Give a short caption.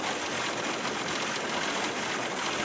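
1992 Johnson 60 hp two-stroke outboard running steadily at high speed, with the boat planing and water rushing past the hull, all blended into one loud, even din.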